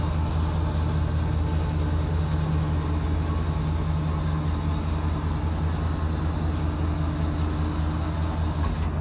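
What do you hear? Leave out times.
Vehicle engine idling steadily: an even, low hum.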